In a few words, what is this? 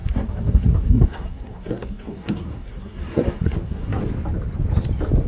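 wind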